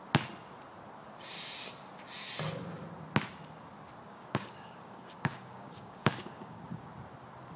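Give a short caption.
A basketball bouncing on an asphalt court.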